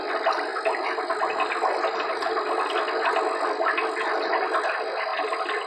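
Small, irregular splashes and drips of water as a hand moves through shallow water, over a steady background hum.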